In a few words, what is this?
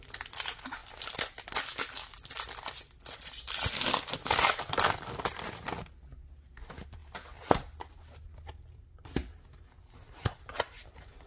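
booster pack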